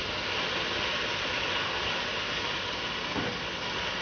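Boneless chicken pieces sizzling steadily in hot oil in a non-stick wok while a spatula stirs them.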